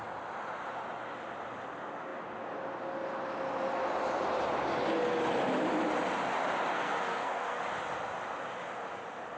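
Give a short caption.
Canadian Pacific diesel locomotive running as the train approaches, a steady rumble with a faint held tone.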